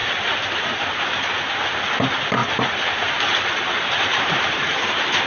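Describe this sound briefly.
Sharp clicks of a home theatre unit's front-panel push buttons being pressed, a few at a time in quick groups, over a steady hiss.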